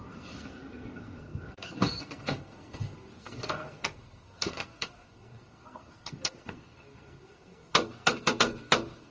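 Knocking on a front door: a quick run of about six sharp knocks near the end, the loudest sound here, after a few scattered taps and clicks.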